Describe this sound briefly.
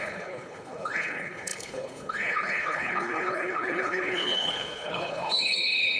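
Wrestling arena sound during a bout.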